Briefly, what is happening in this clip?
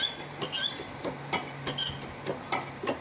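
Hydraulic cable cutter being pumped to close its blade on a power cable.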